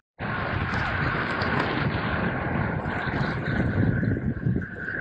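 Wind rushing over the microphone of a bike-mounted camera on a moving road bike, with tyre and road noise underneath. It cuts in abruptly after a brief silence near the start and then runs steadily.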